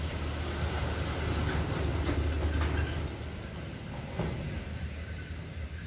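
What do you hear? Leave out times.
Heavy gravel-hauling dump truck driving past.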